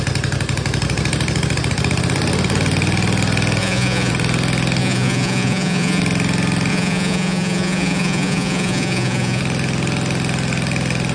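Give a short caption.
Kolm 155cc two-cylinder inline four-stroke engine running on the ground and driving a four-bladed variable-pitch propeller.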